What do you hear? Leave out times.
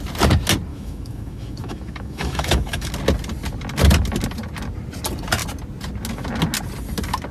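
Ford Focus ST centre dash trim and radio bezel being pressed and fitted into place: a scatter of plastic clicks, taps and snaps from its clips.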